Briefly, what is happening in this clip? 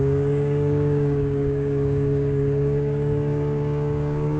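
Snowmobile engine at speed, heard from the rider's helmet.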